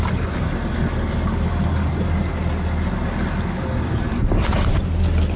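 Twin Mercury Verado 300 V8 outboards idling with a steady low hum, under wind noise on the microphone. A loud dull thump comes about four and a half seconds in.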